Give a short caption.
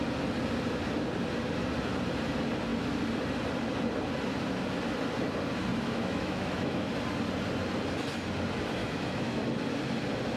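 Diesel railcar running at speed through a tunnel, heard from the front cab.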